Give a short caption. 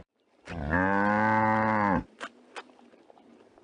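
Sheep bleating in a series of drawn-out calls.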